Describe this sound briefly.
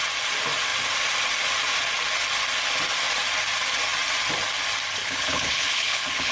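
Diced raw beef and onions sizzling steadily in hot oil in a pot, with a few soft knocks and scrapes of a spatula now and then.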